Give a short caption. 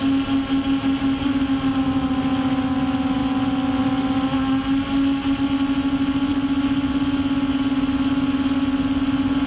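MJX Bugs 5W quadcopter's brushless motors and propellers humming loudly in flight, picked up close by the camera mounted on the drone. The pitch is steady.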